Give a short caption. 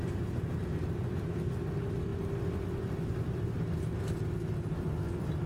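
The two-stroke Detroit Diesel 6V71N V6 of a 1982 GMC New Look "Fishbowl" transit bus running, heard from inside the cabin as a loud, steady drone.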